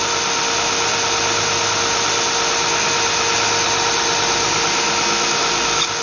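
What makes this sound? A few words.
belt grinder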